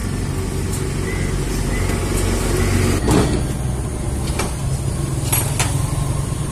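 Steady low background rumble, with one sharp knock just before three and a half seconds in and a few lighter clicks, as the chainsaw's oil-pump parts are handled.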